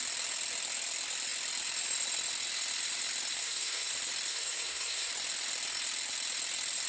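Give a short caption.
Electric hammer drill boring into rock, a steady rattling machine noise.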